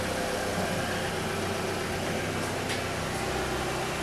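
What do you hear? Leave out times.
Dodge Dart idling steadily, with a steady hum and buzz from the car; the owner puts the buzzing down to the HID headlights running without their DRL cancellers.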